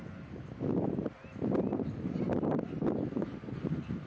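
Wind buffeting the microphone in irregular, loud gusts, with a brief lull a little over a second in.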